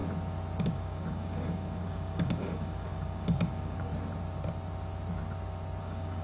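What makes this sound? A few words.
computer clicks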